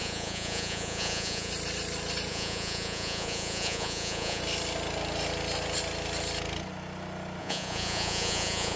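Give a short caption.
Gas-engine pressure washer running while its jet blasts rusty dog-proof raccoon traps on concrete.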